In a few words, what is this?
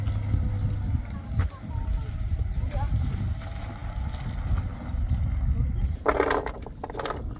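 truck engine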